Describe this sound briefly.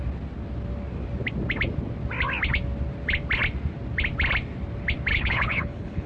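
Male rain quail (kali kirak batera) calling over and over.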